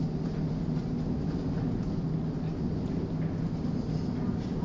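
Steady, loud low rumble with a constant hum, the machinery noise that fills a concrete inspection gallery inside a hydroelectric dam.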